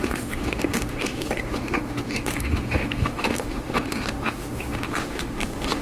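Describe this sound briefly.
Close-miked eating of fried chicken: bites into the crispy coating and chewing, with crunches and small wet clicks coming irregularly. A faint steady hum runs underneath.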